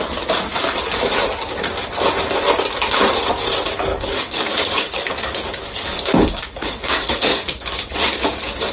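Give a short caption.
Cardboard cracker box and its crinkly plastic inner bag being opened by hand: rubbing, tearing and crinkling packaging.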